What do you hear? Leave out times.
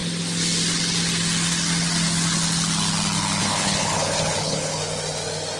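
Light high-wing aircraft's propeller engine running at takeoff power as the plane rolls along a grass strip, lifts off past the listener and climbs away.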